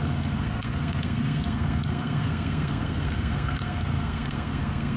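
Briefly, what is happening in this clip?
Scattered sharp clicks and small crackles as fingers pick and tear flesh from a charred grilled stingray, over a steady low motor-like hum.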